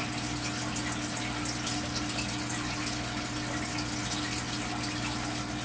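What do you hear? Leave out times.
Fish tank running: a steady trickle of water with a low, even hum from its filter or pump.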